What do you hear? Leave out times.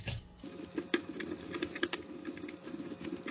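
Stone pestle crushing and grinding green bird's-eye chillies and garlic with salt in a stone mortar (Indonesian ulekan and cobek).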